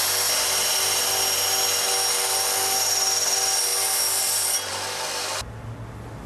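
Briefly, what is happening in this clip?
Small belt grinder running steadily as a steel axe head is pressed against the moving belt and ground, throwing sparks.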